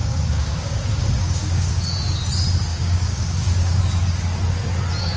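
Outdoor ambience: a steady low rumble, with short high chirps twice, about one and a half seconds in and near the end.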